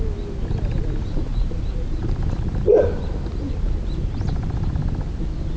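Capybara grazing, with faint crunching as it tears and chews grass, and faint bird chirps. One short, louder sound stands out about two and a half seconds in.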